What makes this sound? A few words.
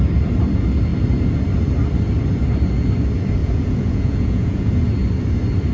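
airliner cabin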